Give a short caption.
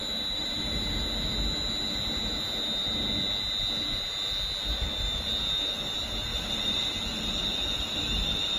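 A Class 350 Desiro electric train standing at the platform.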